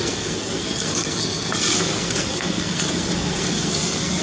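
Low, steady engine rumble from a motor vehicle, with a hum that grows stronger about halfway through.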